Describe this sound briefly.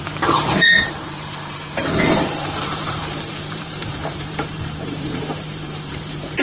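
A wooden spoon stirring and lifting jollof rice in a pot, with soft scraping and shuffling of the rice against the pot over a low steady hum.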